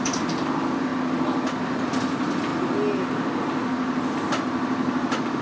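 Steady drone inside a vehicle's cabin, an engine hum with a constant low tone under road noise, with a few short rattling clicks.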